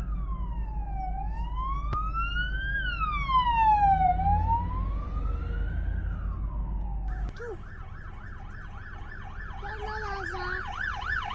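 A police car's siren wailing, rising and falling slowly about every three seconds, over a low car rumble. After a cut about seven and a half seconds in, an approaching ambulance's fast yelping siren takes over, growing louder toward the end.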